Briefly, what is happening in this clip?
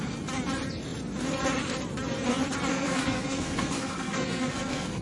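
A fly buzzing in flight on and off.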